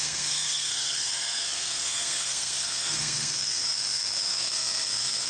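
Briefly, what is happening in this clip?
Angle grinder working steel: a high motor whine over the hiss of a flap disc grinding down welds, in several short runs.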